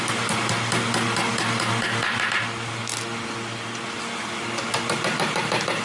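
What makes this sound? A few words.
hammer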